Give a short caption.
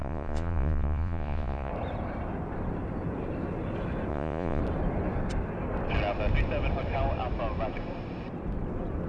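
ShinMaywa US-2 amphibian's four turboprop engines droning as it climbs away after takeoff, with voices heard over it.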